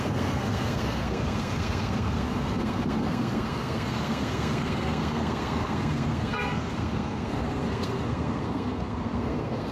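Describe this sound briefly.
Steady city traffic noise.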